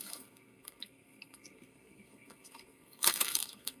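Plastic crisp packet (Skips) crinkling in one short burst about three seconds in, with a few faint rustles and small clicks before it.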